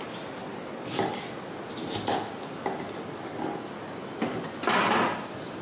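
Kitchen knife slicing a green bell pepper on a thick wooden chopping block: a few light, separate knocks, then a louder short clatter about five seconds in.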